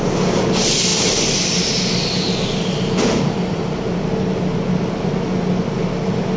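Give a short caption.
Mexico City Metro rubber-tyred train standing at a station: a steady hum from its motors and equipment.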